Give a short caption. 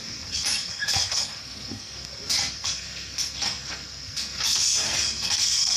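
Scattered sharp claps or slaps and short cries in a large hall while a lifter sets up under a loaded barbell in a squat rack.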